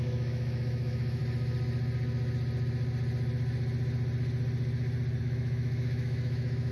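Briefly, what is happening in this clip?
EMD 645E3 sixteen-cylinder two-stroke diesel prime mover of an SD40-2 locomotive running flat out in throttle run 8 during a load test, giving a loud, steady, deep drone.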